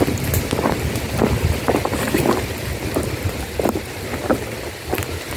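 Forest ground fire crackling and snapping as it burns through dry leaf litter and brushwood, over a steady hiss, with crunching steps on the dry forest floor.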